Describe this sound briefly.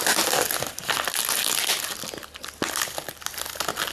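Brown packing tape being ripped off a cardboard box in irregular stop-start tears, with the cardboard and paper crinkling as the box is opened.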